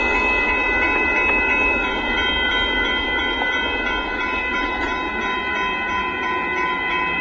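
Railroad grade-crossing warning bells ringing steadily over the low rumble of a train on the tracks.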